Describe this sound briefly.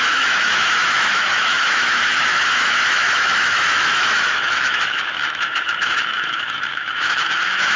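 Autocross buggy's engine at racing speed under a steady rushing noise, its revs rising and falling again and again through the corners.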